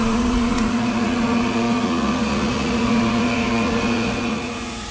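MultiCam CNC router running idle with its spindle still spinning: a steady hum with a strong single tone. The tone cuts off abruptly about five seconds in, leaving a quieter machine hum.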